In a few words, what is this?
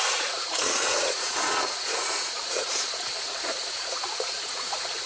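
noodle slurping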